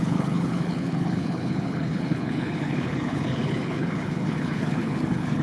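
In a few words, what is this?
traffic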